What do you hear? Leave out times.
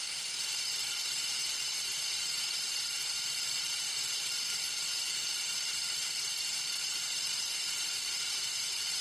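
Several wind-up vibrating alarm bells ringing under water. The strikers keep up a continuous ring with many high overtones, steady throughout without letting up.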